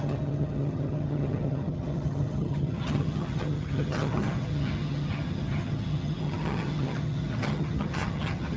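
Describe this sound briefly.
SANY compact crawler excavator's diesel engine running steadily under load. Irregular metallic clanks and scrapes come as it digs and swings.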